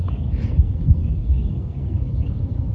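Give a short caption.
Songbirds chirping faintly over a steady low rumble.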